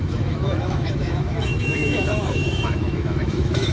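A motor vehicle engine running steadily close by, under faint voices, with a brief high-pitched whine about one and a half seconds in.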